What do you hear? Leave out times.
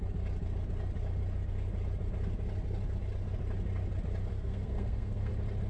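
Carbureted single-engine piston airplane engine and propeller running at low taxi power, a steady, even drone.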